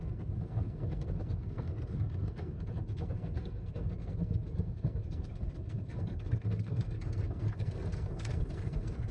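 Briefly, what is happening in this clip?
Automatic car wash heard from inside the car: the steady low rumble of cloth brushes and water spray working over the body and windshield, muffled by the cabin.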